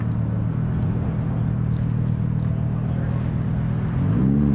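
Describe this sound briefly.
Lamborghini Huracán EVO's V10 engine running at low revs as the car crawls forward.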